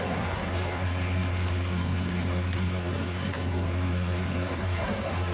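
Farmall 656 tractor engine running steadily at constant speed in the field, with faint regular clicking over the engine note.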